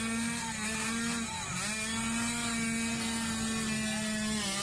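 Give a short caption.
Several off-road motorcycle engines revving hard and unevenly, the pitch rising and falling over and over with some stretches held at high revs, as the bikes bog down and spin their wheels in deep mud.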